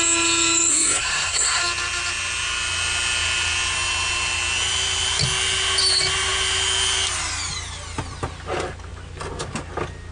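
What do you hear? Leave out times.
Dremel rotary tool running at high speed, grinding to widen a car door's speaker opening: a steady high whine whose pitch shifts slightly as the bit bites.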